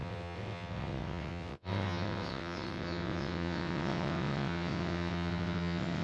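Narrowboat engine running steadily. About a second in it cuts out abruptly and resumes at a slightly different pitch, and just after that comes a quick run of short, high, falling chirps.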